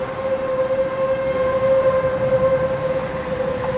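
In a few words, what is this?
warning siren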